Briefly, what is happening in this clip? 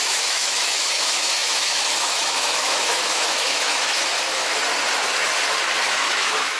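Modified Lego 2018 passenger train running on plastic Lego track.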